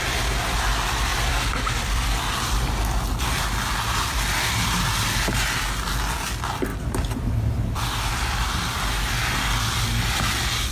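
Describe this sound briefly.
Hands squeezing and kneading a thick slime, giving many small sticky crackles and pops.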